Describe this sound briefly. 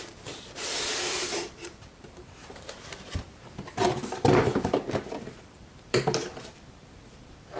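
Cardboard packaging and foam inserts being handled by hand.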